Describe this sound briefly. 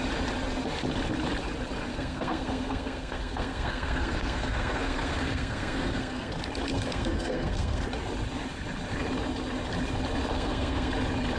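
Mountain bike being ridden along a dirt trail: tyres rolling and the bike rattling, with wind rushing over the microphone.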